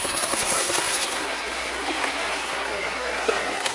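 Shallow river running over rocks, a steady rush of water, with a dog splashing through the water a few times near the end.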